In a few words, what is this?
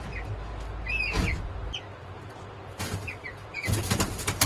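chicken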